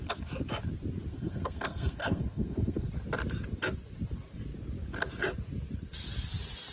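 Kitchen knife chopping green beans on a wooden cutting board: irregular sharp knocks of the blade against the board over a low rumbling noise. Near the end a steady hiss sets in abruptly.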